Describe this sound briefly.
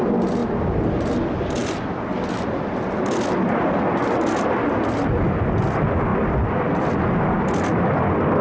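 Jet noise from a Lockheed Martin F-22 Raptor's twin Pratt & Whitney F119 turbofans at takeoff power as it rolls and lifts off: a loud, steady rushing noise, with short crackles over the top in the first part.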